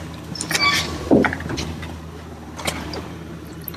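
Handling noises of a plastic fuel sampler being worked up against a Cessna 152's wing-root fuel drain: a brief scrape about a second in, then a sharp knock, and a lighter click near three seconds, over a steady low hum.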